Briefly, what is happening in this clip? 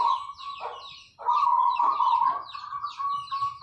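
Zebra doves (perkutut) singing.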